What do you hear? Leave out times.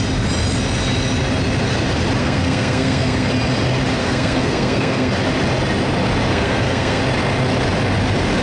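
CSX intermodal freight train's double-stack cars rolling past close by: a steady, loud clatter and roar of steel wheels on rail.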